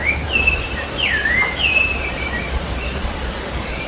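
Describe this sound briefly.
A steady, high-pitched drone of insects.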